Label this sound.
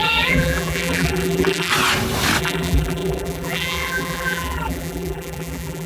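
cat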